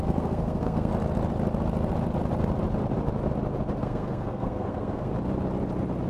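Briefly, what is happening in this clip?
Boom trike engine running at steady road speed under way, with road and wind rush.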